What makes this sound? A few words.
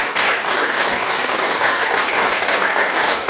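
audience applause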